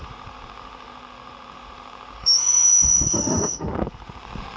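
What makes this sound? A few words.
steam whistle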